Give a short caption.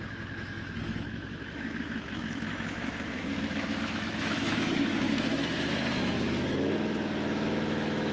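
Four-wheel drive's engine working under load as it tows a tandem-axle caravan through deep mud.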